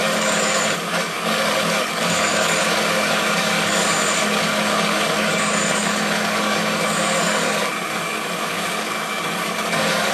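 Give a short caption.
Quorn tool and cutter grinder's motor running steadily while its grinding wheel relief-grinds the flutes of a tap, giving a steady grinding hiss.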